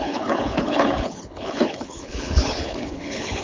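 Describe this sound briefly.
Axial SCX10 II RC crawler's electric motor and gearbox whining as it crawls over rocks, with scraping and ticking from tyres on stone and gravel.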